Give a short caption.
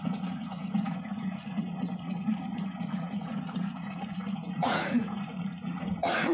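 Water running steadily from a pipe into a plastic barrel.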